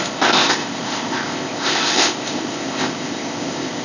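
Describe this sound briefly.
A baby's bare feet thumping on a kitchen countertop as he is lifted and set down.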